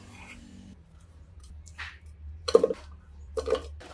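Pieces of ginger and garlic dropped into an empty stainless steel pot. They land as a quick clatter of small knocks with a metallic ring a little past the middle, then a shorter clatter near the end.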